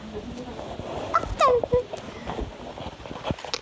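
A child's voice giving two quick, high squeals that fall in pitch, about one and a half seconds in, over small clicks and rustling from a phone being handled.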